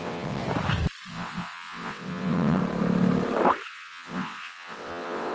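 A motor vehicle running along a road, with a steady engine hum that grows louder in the middle and cuts off abruptly. The sound changes sharply about a second in.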